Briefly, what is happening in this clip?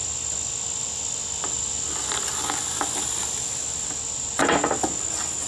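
Crickets chirping steadily, with a few short knocks and taps from hand tools.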